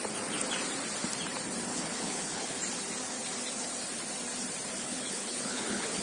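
Steady hiss of water forcing its way out of a burst underground water pipe.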